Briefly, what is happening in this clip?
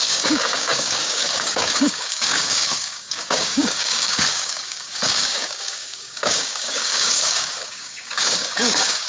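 Oil palm fronds being cut away in pruning: irregular chopping and cracking blows with rustling and crackling of the fronds.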